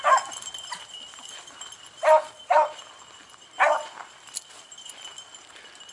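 A pack of beagles baying on a trail: a quick run of overlapping calls at the start, then two calls about two seconds in and one more about three and a half seconds in. The sparse calling goes with a line that seems hard to run on freshly dried ground.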